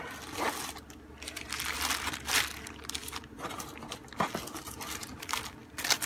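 Small clear plastic zip-lock bags of beads crinkling as they are handled and shuffled about, with irregular sharp crackles.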